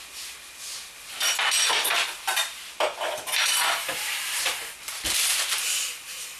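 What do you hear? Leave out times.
Dishes and cutlery clattering in irregular bursts of sharp clinks and knocks as they are handled and set down, with short lulls between.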